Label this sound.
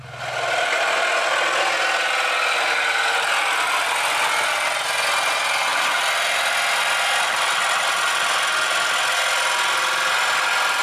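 power tool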